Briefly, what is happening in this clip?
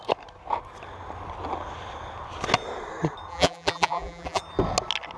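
Paintball gunfire.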